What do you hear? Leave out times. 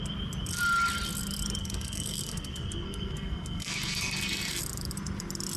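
Insects chirring outdoors.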